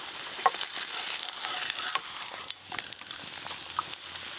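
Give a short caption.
Lachha paratha sizzling in hot oil in a nonstick frying pan.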